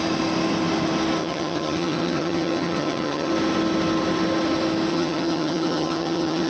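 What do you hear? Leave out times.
Stack-type flexographic printing machine running, feeding a roll of woven polypropylene fabric through its print units: a steady mechanical whir and hum with several held tones.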